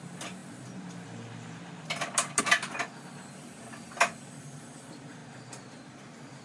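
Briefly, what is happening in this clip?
Metal pans and utensils clinking and clattering on a gas stove.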